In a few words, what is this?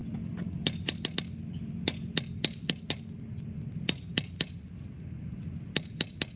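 taps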